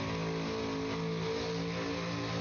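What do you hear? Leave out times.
Late-1960s Chevrolet pickup's engine at full throttle, pulling a weight-transfer sled.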